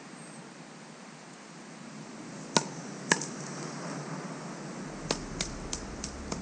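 Sharp knocks of a rusty metal object, pulled from the canal with a fishing magnet, against the concrete canal edge: two knocks about half a second apart, then a quick run of lighter taps near the end.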